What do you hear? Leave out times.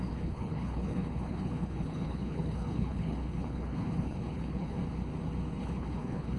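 Cabin sound of a Mercedes-Benz O500 UA articulated city bus in normal driving: its OM457LA straight-six diesel engine and ZF Ecomat automatic driveline running under way, a steady low hum with road noise.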